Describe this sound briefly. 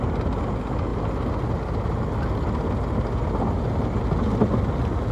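Stone crusher running and crushing rock: a loud, steady heavy mechanical din with a few sharper knocks.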